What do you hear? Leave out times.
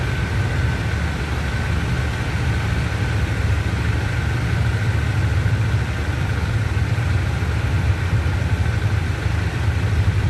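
Diesel railcar engine idling steadily at the platform.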